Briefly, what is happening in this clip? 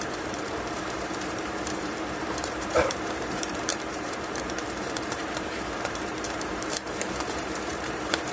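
Salmon fillet cooking on aluminium foil in a pan.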